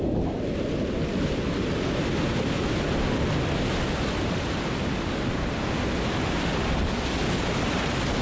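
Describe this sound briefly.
Whitewater rapids of a glacial river rushing loudly and steadily, heard from close to the water on a kayak.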